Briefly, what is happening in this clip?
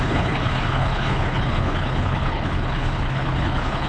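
Volvo VNL semi truck's diesel engine idling with a steady low rumble, its pitch shifting slightly a few times.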